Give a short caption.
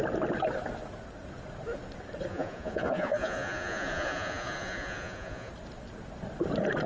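Scuba diver breathing through a regulator underwater: a quiet hissing inhale.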